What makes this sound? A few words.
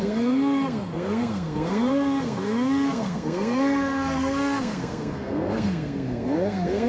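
snowmobile engine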